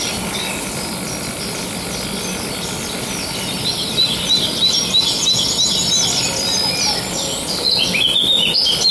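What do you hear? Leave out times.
Songbirds singing in woodland.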